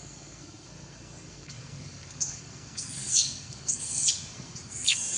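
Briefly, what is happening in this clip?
Young long-tailed macaque crying.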